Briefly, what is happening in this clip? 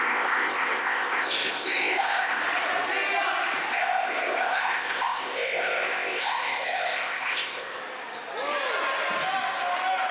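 Basketball game sounds in a school gym: ball bounces and crowd voices.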